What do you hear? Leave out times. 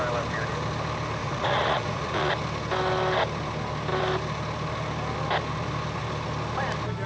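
Diesel engines of parked emergency vehicles idling with a steady low hum.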